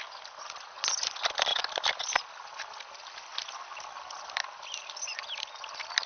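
Light clicks, taps and rustles of hollow bamboo pieces and sandpaper being handled on a table, with a cluster of louder knocks about half a second in.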